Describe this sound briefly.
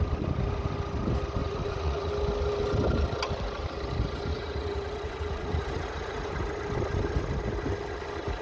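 Fiat 500's 1242 cc Fire four-cylinder petrol engine heard close up under the open bonnet.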